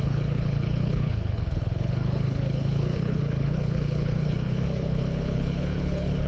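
Motorcycle engine running steadily while being ridden, heard loud from the rider's position. Its note shifts about half a second in and dips again near the end.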